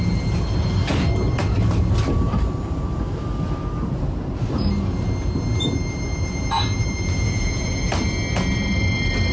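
Hiroden 5100-series low-floor tram (car 5108) running, heard from inside the car: a steady rumble with humming tones, a few sharp knocks (the loudest about a second in), and a tone slowly rising near the end.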